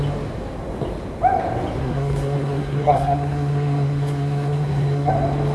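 Steady electrical hum of a Stadler FLIRT electric multiple unit running slowly at the platform, dropping out briefly about half a second in. Three short hooting tones, each sliding up quickly and then holding, come over it about every two seconds and are the loudest sounds.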